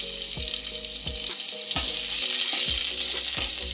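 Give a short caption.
Chopped onion hitting hot mustard oil in a wok, sizzling loudly the instant it goes in and holding a steady hiss as a spatula stirs it.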